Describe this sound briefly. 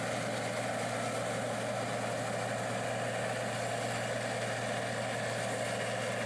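Gleaner R60 combine's diesel engine running steadily, with a constant low hum.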